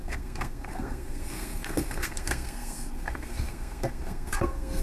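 Small clicks and taps of a screwdriver and hands working the metal case of a TYT TH-9000D mobile radio as its cover screws come out and the cover is freed. Light ticks come about four a second at first, then a few sharper clicks.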